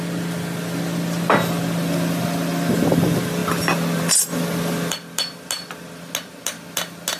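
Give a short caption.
Hammer tapping on steel at a cylinder head repair: single knocks.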